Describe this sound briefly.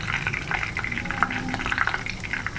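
Breaded pork chops sizzling and crackling as they shallow-fry in hot oil, with scattered sharp pops.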